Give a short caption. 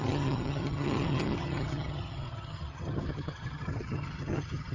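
Royal Enfield Himalayan's 411 cc air-cooled single-cylinder engine idling with an even, low thump.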